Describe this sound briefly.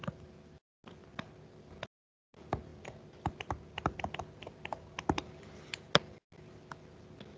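Stylus clicking and tapping on a tablet screen during handwriting: a faint, irregular run of light clicks.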